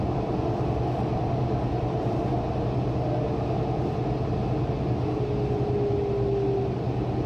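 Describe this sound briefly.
Taichung MRT Green Line electric train running along its track, heard from inside the car as a steady rumble of wheels and motors.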